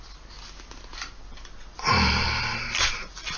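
A pack of playing cards being handled and opened by hand: faint crinkles and clicks of paper and card, a short hum about one and a half seconds in, then one sharp click a second later, the loudest sound in the stretch.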